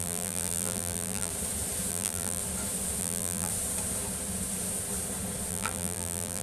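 Metal spatula stirring a vegetable mixture in a metal kadai over a steady sizzle of frying, with a couple of light clicks along the way. The onion, capsicum, green chilli and tomato filling is being mixed with freshly added spices.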